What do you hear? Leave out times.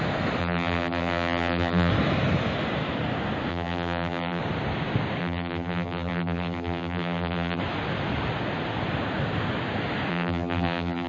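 Large ocean waves breaking and washing over a rocky reef shelf: a steady rush of surf.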